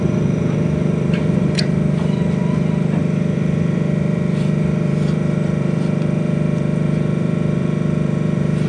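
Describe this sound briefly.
Inside an electric bus.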